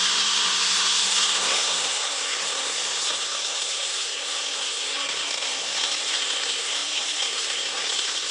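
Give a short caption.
Mains-powered angle grinder with a cut-off disc, running and cutting through a car radiator's finned core: a steady, loud whine with a hissing grind.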